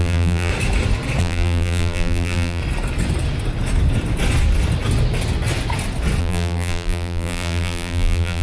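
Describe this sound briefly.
Footsteps clicking on a hard tiled floor while walking, over a low rumble of handling noise.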